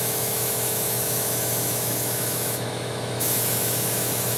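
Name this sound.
spray gun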